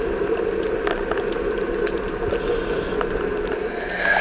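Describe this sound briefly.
Underwater sound through a dive camera's housing.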